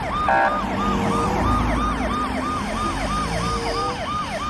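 Ambulance siren in a fast rising-and-falling yelp, about four sweeps a second, over a low engine and traffic rumble. A short steady tone cuts in briefly about half a second in.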